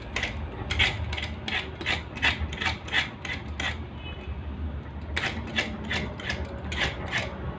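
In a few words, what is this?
vegetable peeler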